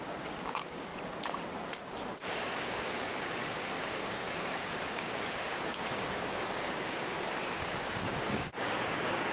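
Steady rushing roar of Upper Yosemite Fall's water. In the first two seconds a few sharp clicks of footsteps on rocky gravel trail. The noise breaks off for an instant twice, about two and a half seconds in and near nine seconds.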